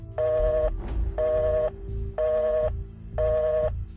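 Telephone tone beeping in half-second pulses about once a second, four times, at the even on-off cadence of a busy signal.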